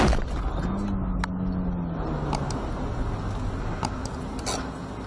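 Steady engine and road noise of a car driving, heard from a dashcam, with a loud brief bang less than half a second in. A low tone sinks slightly for about two seconds, and a few sharp clicks follow.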